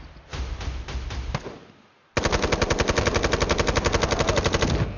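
A rapid burst of automatic gunfire, about a dozen shots a second for some two and a half seconds, starting just after a brief near-silent gap about two seconds in. It is the firing sound given to a blue toy dart blaster.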